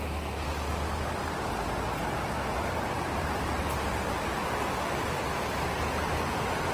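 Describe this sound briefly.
Fast-flowing mountain river rushing over rocks.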